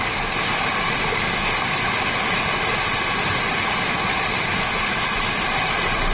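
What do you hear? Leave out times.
Whitewater rapid rushing steadily over rocks.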